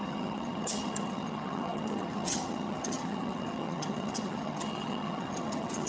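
Thick skin of a cassava root being peeled off by hand, giving a few short crackles and snaps, more of them near the end, over a steady background hum.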